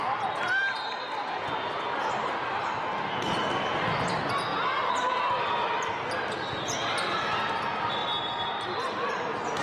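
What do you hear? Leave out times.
Echoing hall full of volleyball play: many overlapping voices chattering and calling out, with sharp thuds of balls being hit and bouncing on the courts.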